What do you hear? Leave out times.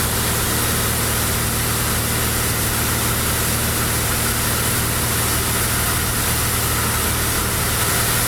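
Cessna 172's piston engine and propeller running steadily in flight, heard inside the cabin as an even, unchanging drone with a strong low hum.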